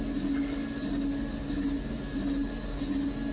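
Steady low background hum with a faint click about half a second in.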